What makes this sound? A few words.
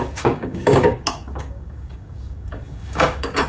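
hand plane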